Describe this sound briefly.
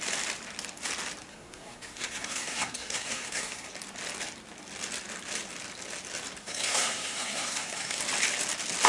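Plastic carrier bag crinkling and rustling in uneven bursts as a hand rummages through it.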